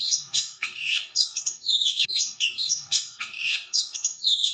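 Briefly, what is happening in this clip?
Oriental magpie-robin singing loudly in dense, quick high-pitched phrases.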